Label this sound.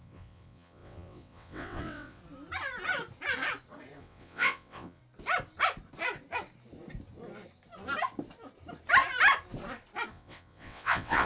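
dog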